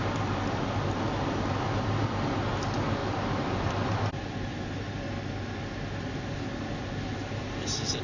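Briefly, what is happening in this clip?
Steady highway road noise inside the cabin of a 2003 Acura MDX cruising on the interstate: an even rush with a low hum.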